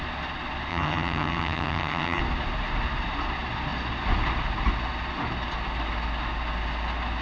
Via Trieste, Savogna DIsonzo GO, Italy - Quarry Devetachi
Quarry devetachi, crushing stones, trucks bring in new material.
Recorded with LOM Uši Pro, AB Stereo Mic Technique, 50cm apart.
Cava Devetachi